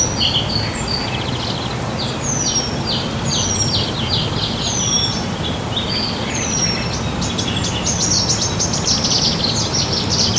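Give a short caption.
Birds chirping and calling: a busy mix of quick chirps and short down-slurred whistled notes, repeated again and again, over a faint low background rumble.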